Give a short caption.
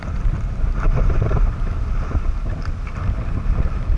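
Wind buffeting the microphone of a camera carried by a skier on the way down, with the skis hissing and scraping over packed snow.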